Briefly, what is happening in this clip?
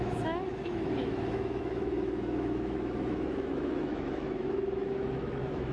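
A small tourist road train driving slowly past at close range, its engine giving a steady drone with a held tone.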